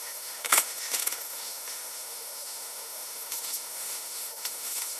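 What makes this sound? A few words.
file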